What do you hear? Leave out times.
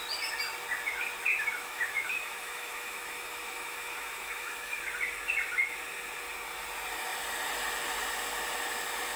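Hand-held hair dryer running steadily, a whoosh of air with a light motor whine, blowing on a wet long-haired cat's fur.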